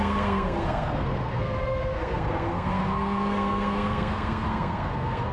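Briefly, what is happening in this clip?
Toyota AE86's swapped SR20DET turbo four-cylinder heard from inside the cabin while drifting, with tyres squealing.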